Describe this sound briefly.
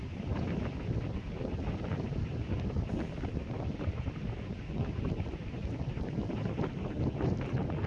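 Strong wind buffeting the microphone: a loud, gusty rumble that flutters unevenly throughout.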